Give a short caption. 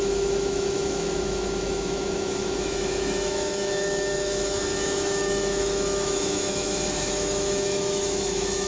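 Philicam F3 CNC router working a wood-grain panel: a steady, high spindle whine over the noise of dust extraction.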